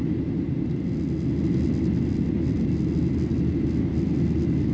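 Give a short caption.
Steady cabin noise inside a Boeing 737-800 climbing after takeoff: a low rumble of its CFM56 turbofan engines and the airflow, with a faint steady high tone over it.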